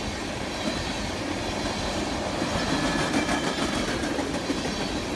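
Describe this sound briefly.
A freight train of empty ethanol tank cars rolling past close by, its steel wheels clattering steadily over the rails.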